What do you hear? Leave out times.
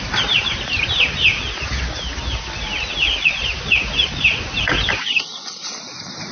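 A young chick peeping over and over in quick high cheeps, pausing a few times.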